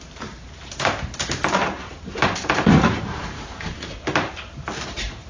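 A plastic jug of vegetable glycerin being tipped and poured into a glass measuring cup, with a string of irregular knocks and rustles of handling. The loudest comes about two and a half seconds in, and the sounds die away near the end.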